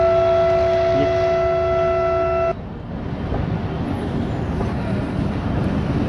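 Train horn sounding one long steady blast that stops abruptly about two and a half seconds in, followed by the steady rumble of the train running along the track.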